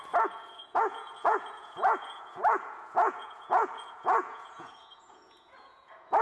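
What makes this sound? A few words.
dog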